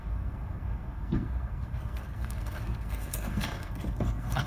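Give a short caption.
Scattered light knocks and taps of a dog moving about on a trampoline and jumping down off it.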